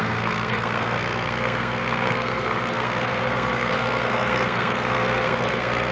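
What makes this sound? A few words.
tractor engine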